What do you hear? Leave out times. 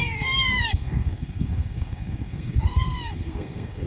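A kitten about six weeks old mewing repeatedly, crying for its mother.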